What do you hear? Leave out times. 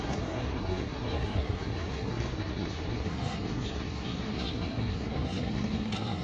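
Metro train rolling slowly along the track with one wheelset carried on a wheel set trolley: a steady low noise with a constant hum and scattered light ticks and squeaks.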